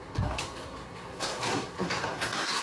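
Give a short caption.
Kitchen handling noises.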